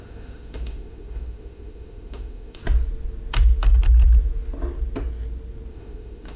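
Computer keyboard keys tapped in sparse, scattered clicks. Low handling thuds near the microphone come from about two and a half to four seconds in and are the loudest part.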